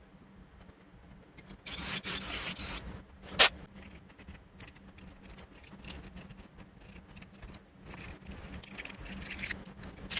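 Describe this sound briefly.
Shop towel rubbing and wiping an aluminium carburetor float bowl cover.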